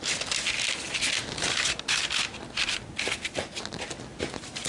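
Parchment paper rustling and crinkling in short, uneven bouts as a rolled log of sweet dough is laid on it and pressed into place by hand.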